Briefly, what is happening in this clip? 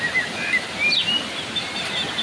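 Small birds chirping and trilling over the steady rush of a shallow river.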